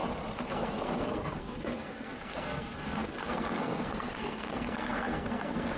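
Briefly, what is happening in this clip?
Fezzari La Sal Peak mountain bike rolling down rocky dirt singletrack: tyres crunching over gravel and stones, with frequent rattles and knocks from the bike over the bumps.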